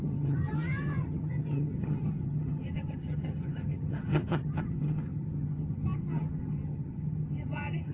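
Steady engine and road rumble inside a moving car's cabin, with faint voices of people in the car and a brief knock about halfway through.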